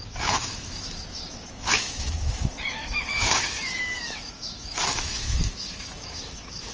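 Hand scythe swishing through tall, soft grass in about five regular strokes, roughly one every second and a half. A short bird call comes in the middle, over faint, even insect chirping.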